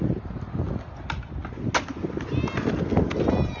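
Skateboard wheels rolling over concrete, broken by several sharp clacks of boards hitting the ground. Voices shout faintly near the end.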